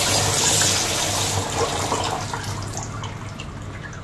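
Kitchen tap running faintly into a stainless steel sink, the water splashing over hands and vegetables being rinsed in a steel strainer. The running water fades out about two and a half seconds in, leaving a few faint drips.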